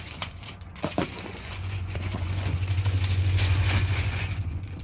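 Clear plastic wrapping crinkling and rustling as it is pulled off a shoe box, growing louder through the middle and easing off near the end, with a steady low hum underneath.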